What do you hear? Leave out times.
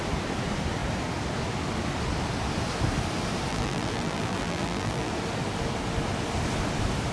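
Steady rushing ambience of ocean surf breaking on the beach.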